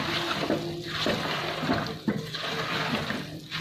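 Red silicone spatula stirring whole small onions through spice masala in a nonstick wok: a soft scrape or knock against the pan about every half second to a second.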